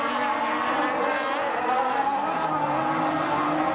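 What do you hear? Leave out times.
Several autocross race cars' engines revving on a dirt track, their pitches overlapping and rising and falling as the cars accelerate and lift through the corners.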